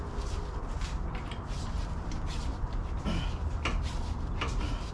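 Scattered light clicks and knocks of hands and tools working on a power steering pump and its lines in an engine bay, over a steady low rumble.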